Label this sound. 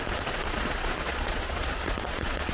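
rain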